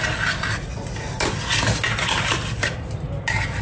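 Spoon or spatula scraping and tapping against a glass mixing bowl while cake batter is mixed, with a run of sharp knocks in the second half.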